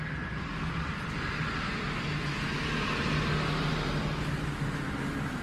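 Car driving along, a steady engine hum with road and tyre noise heard from inside the cabin.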